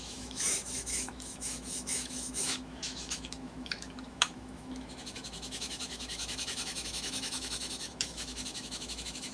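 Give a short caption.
Colored pencil scratching across the paper of a sketch cover in quick back-and-forth shading strokes.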